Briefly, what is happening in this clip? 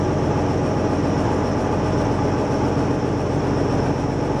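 Árpád vintage railcar heard from the driver's cab while running along the line: a steady engine drone mixed with wheel and rail noise, its note creeping slowly upward.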